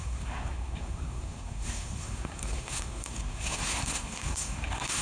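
Footsteps crunching through dry leaf litter and twigs: faint scattered crackles that grow busier after the midpoint, with one sharper snap about four and a half seconds in.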